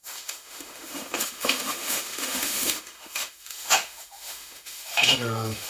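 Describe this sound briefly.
Plastic bubble wrap crinkling and rustling as it is handled and pulled apart.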